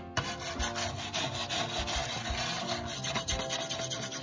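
A hand brush scrubbed back and forth over a wet sheet-steel tractor dashboard panel, a steady rough rubbing.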